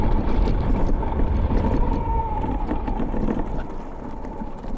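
Electric hub motor of an Ubco 2x2 e-bike whining at one steady pitch under a low rumble of tyres on a rocky gravel road, with scattered small clicks and rattles from the stones. It all fades toward the end.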